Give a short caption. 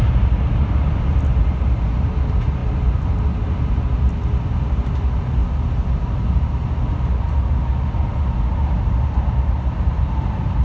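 700 Series Rail Star Shinkansen train running at speed through a tunnel, heard from inside the passenger cabin: a steady, heavy low rumble of wheels and air.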